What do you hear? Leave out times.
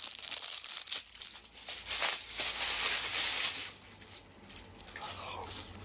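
Clear plastic ice-pop wrapper crinkling and crackling as it is pulled open and stripped off the frozen ice pop.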